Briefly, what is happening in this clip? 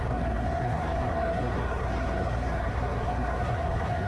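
Allis-Chalmers 917 Hydro garden tractor engine running steadily while the tractor drives along, with a steady high whine over it.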